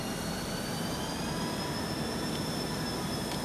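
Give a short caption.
Covered hopper cars of a freight train rolling slowly past, a steady rumble with a thin, high wheel squeal that slowly wavers down and back up in pitch.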